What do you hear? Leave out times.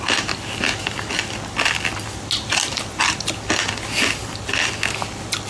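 Close-miked crunching of dry sesame seeds and buckwheat as they are chewed.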